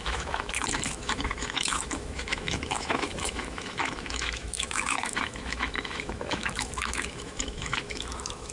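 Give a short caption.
Close-miked eating sounds: a person biting into and chewing large kimchi-filled dumplings, with many small mouth clicks and smacks throughout.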